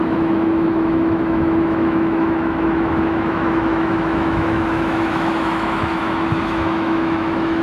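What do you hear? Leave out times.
Boeing 747-400's four jet engines running as the airliner rolls on the runway for takeoff.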